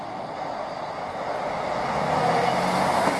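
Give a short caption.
Diesel multiple unit approaching and passing below.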